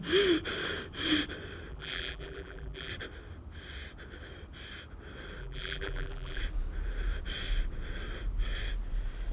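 A person breathing heavily in quick, noisy breaths, with a few short falling groans or gasps at the start. A single sharp knock comes a little before the end.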